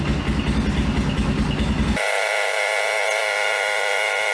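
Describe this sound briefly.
Honda XR650R's single-cylinder four-stroke engine idling just after starting, warming up the fresh oil, with a fast, regular low thump.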